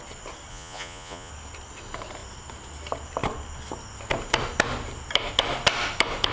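Wooden wheel being pushed and knocked by hand down onto half-inch dowels in tight holes: scattered wooden knocks and the rub of the dowels in the holes. The knocks come faster and louder about halfway through.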